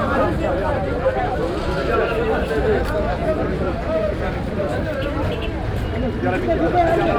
Bab El Jazira, Tunis, Tunesien - tunis, friday market at mosquee sidi el bechir
At the crowded open air friday street market. The sound of a strawberry fruit trader calling out. Overall the sound of people walking around, talking and shopping plus the traffic noise.
international city scapes - social ambiences and topographic field recordings